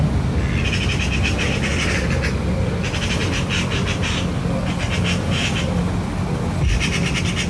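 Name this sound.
animal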